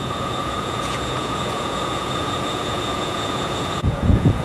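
Steady factory machinery noise with a high-pitched whine held on one pitch. About four seconds in the sound changes and a few low thumps follow.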